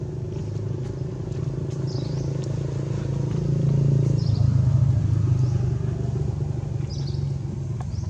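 Low, steady hum of a motor vehicle engine running nearby. It swells about four seconds in and then eases off, with short high chirps every second or two.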